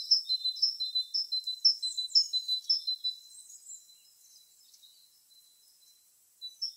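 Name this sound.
songbird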